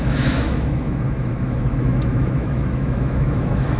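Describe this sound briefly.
Steady road and engine noise of a car driving, heard from inside the cabin through a dashcam.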